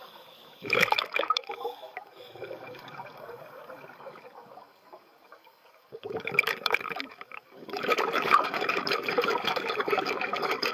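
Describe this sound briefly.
Scuba regulator exhaust bubbling from a diver's exhaled breaths: four bursts of rushing, gurgling bubbles.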